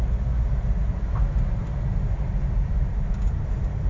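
Steady low rumble of a car's engine and tyres heard from inside the cabin while it drives slowly along a street, with a few faint short ticks about three seconds in.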